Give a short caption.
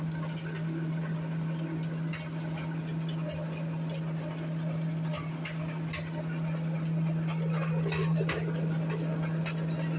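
Coconut husk shredder running steadily with a constant low drone while coir fibre is fed into its hopper, with scattered crackling over the drone.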